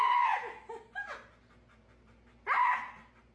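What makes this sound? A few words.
dog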